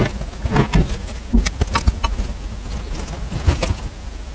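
Metal clicks and knocks of a hand tool working on the casing of a Kawasaki KM90's 90cc engine as it is dismantled: a run of short, separate clicks, the loudest right at the start and about a second in.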